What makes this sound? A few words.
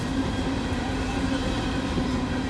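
freight train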